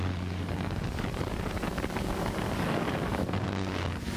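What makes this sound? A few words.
quadcopter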